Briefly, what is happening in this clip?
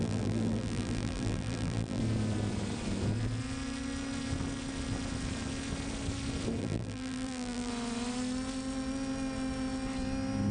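3D Robotics Iris quadcopter's electric motors and propellers whining steadily, picked up close by its onboard camera. The pitch of the whine shifts a few times as the motors change speed while the drone manoeuvres.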